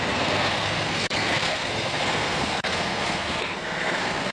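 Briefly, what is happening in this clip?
Street traffic noise on a rain-flooded road: cars running and tyres on the wet, water-covered surface, with a few knocks.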